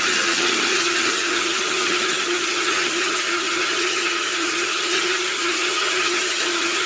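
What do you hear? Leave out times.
Cylinder boring machine running steadily with a constant hum and a hiss, reboring a motorcycle cylinder.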